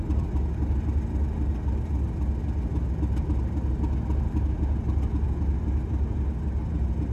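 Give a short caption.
Railway diesel engine running steadily at idle, a low even drone.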